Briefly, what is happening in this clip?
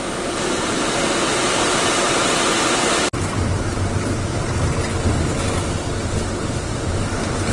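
Steady road and engine noise inside a moving vehicle.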